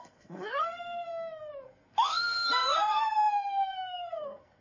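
Chihuahua howling: a string of long, high howls, each rising quickly and then sliding slowly down in pitch, with two howls overlapping about halfway through.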